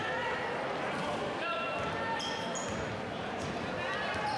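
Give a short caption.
A basketball being dribbled on a hardwood gym floor, with sneakers giving many short high squeaks, over continuous crowd chatter and calls from the stands.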